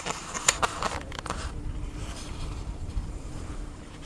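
Wind rumbling on the microphone of a handheld camera. A quick run of clicks and scrapes comes in the first two seconds, the loudest part.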